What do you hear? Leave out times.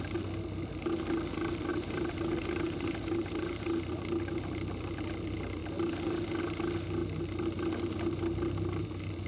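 Kit car's engine running at low revs as the car creeps along at walking pace, a steady unbroken engine note.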